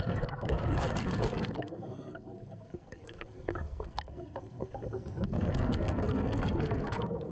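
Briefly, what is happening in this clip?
Scuba diver breathing underwater.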